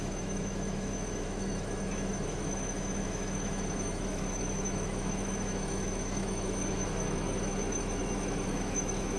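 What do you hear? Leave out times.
Helicopter turbine engines running on the apron.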